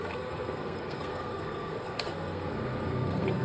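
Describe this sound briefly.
Thick tomato sauce being stirred in a pan, with wet squelching and a few light clicks of the utensil, over a steady fan hum.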